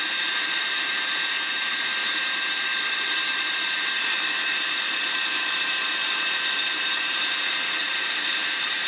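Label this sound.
angle grinder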